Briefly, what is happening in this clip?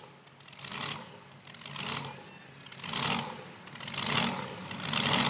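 Blown, multi-cylinder pulling engine at full throttle hauling a weight-transfer sled, its pitch climbing as it gathers speed.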